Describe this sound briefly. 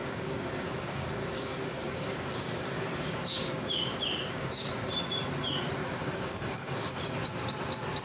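Black drongo calling in repeated phrases: a fast, high trill of ticking notes, sharp clicks, and a few short, lower paired notes.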